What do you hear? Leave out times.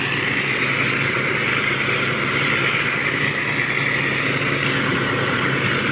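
Motor grader's diesel engine running steadily as the machine travels.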